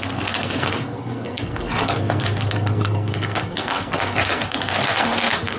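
Crinkling of a potato chip bag as a hand rummages in it, mixed with many small, quick clicks and taps.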